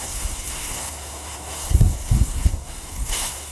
Sound of hoe cleaning weeds, São Sebastião da Grama - SP, Brasil - Sound of hoe cleaning weeds
Paisagem Sonora:
This soundscape archive is supported by Projeto Café Gato-Mourisco – an eco-activism project host by Associação Embaúba and sponsors by our coffee brand that’s goals offer free biodiversity audiovisual content.
Recorded with a Canon DlSR 5d mark II
We apreciare a lot your visit here. Have fun! Regards
Região Sudeste, Brasil, 17 February 2022, 14:30